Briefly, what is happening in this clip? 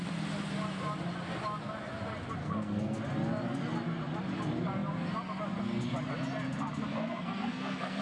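Several autograss racing car engines.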